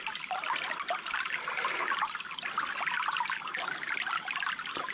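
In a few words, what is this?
water splashing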